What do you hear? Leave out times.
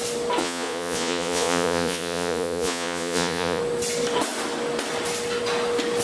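Pneumatic packaging machine running in its cycle.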